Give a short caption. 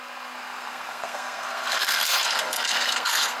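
Light metallic clinking and rattling on and off through the first two-thirds, over the steady noise of highway traffic.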